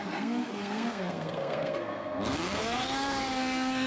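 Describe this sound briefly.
Rally car engine working through a bend.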